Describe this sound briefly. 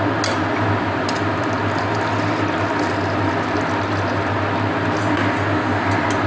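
Water being poured off from a steel karai of boiled mango pieces, with a few light knocks of the metal pan, over a steady low hum.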